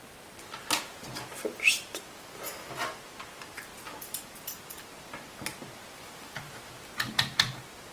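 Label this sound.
test leads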